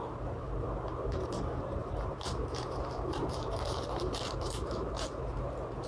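Plastic zip-pouch packet of cotton balls being handled, giving faint crinkles and scattered light clicks over a low steady hum.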